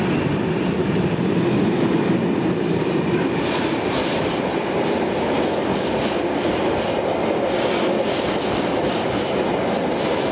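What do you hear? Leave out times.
Freight train wagons rolling past close by: a steady, loud rumble of steel wheels on rail with irregular clicks and clatter as the wheels cross rail joints. In the later part the wagons are empty container flat wagons.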